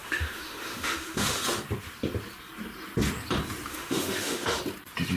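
Scattered knocks and thumps of someone walking through a narrowboat cabin, the loudest about a second in and again twice around three seconds in.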